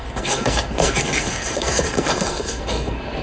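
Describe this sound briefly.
Cardboard action-figure box being opened by hand.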